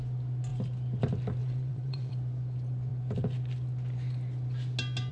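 Hands scooping shredded raw red cabbage and pressing it into a glass jar: a few soft rustles and crunches, with a short ringing clink of glass near the end, over a steady low hum.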